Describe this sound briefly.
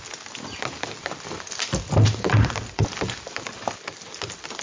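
Irregular dull thuds and sharp knocks of a hiking pack being pulled out of a car's rear door and set down, and of footwear being handled on a gravel track.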